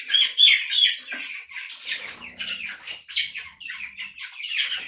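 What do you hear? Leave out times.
A flock of broiler chickens peeping and clucking, a dense, continuous chorus of short high calls.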